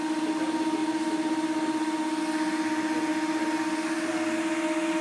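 Materials testing machine running as it loads a balsa wood truss bridge: a steady machine hum with several held tones, the highest of which drops out about three and a half seconds in.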